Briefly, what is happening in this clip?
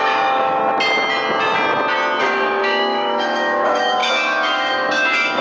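The Bruges Belfry carillon played by its automatic mechanism.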